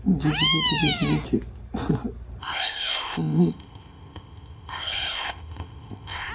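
Ten-day-old black kitten mewing while held in a hand: four high cries, each rising then falling in pitch. The first two are the loudest and the last is faint.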